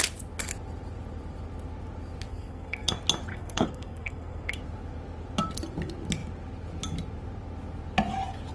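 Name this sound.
spoon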